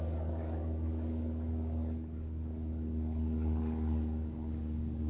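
A steady low engine drone with a constant pitched hum above it.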